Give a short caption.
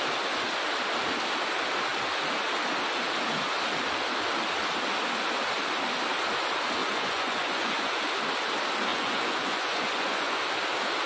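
Heavy tropical rain pouring down steadily, a dense even hiss of downpour with no breaks.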